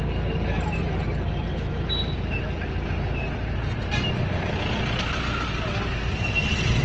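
Road traffic heard from inside a car's cabin: a steady low rumble of engines from the car and the motorbikes and vehicles around it, with faint voices from people outside.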